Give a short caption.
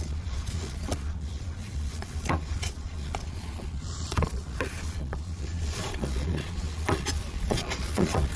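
Chef's knife chopping boiled pork on a wooden cutting board.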